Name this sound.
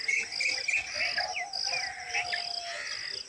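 bird chicks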